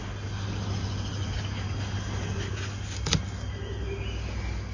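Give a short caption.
Steady low outdoor background hum.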